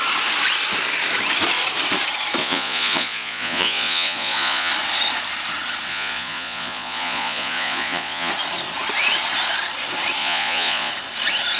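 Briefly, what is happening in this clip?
Several electric 1/10-scale RC short course trucks racing on a dirt track: a high-pitched whine from their brushless motors and drivetrains, rising and falling as they accelerate and brake, with tyres scrabbling on loose dirt.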